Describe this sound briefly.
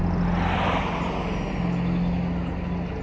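A road vehicle passing.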